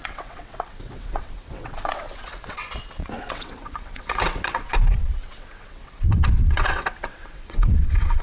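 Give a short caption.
Metal hand tools clicking and clinking against motorcycle fork parts as a fork pinch bolt is tightened, with several dull, heavy thumps.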